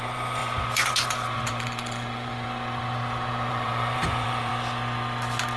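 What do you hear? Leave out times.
Mini wood lathe switched on and running with a steady motor hum, spinning a pen blank.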